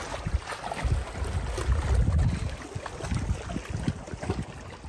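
Wind buffeting the microphone: an uneven low rumble that swells and fades, loudest about two seconds in.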